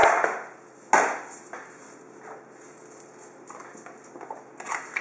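A cardboard trading-card box being handled on a wooden table. A few sharp knocks come at the start and about a second in, then quieter rustling and small clicks.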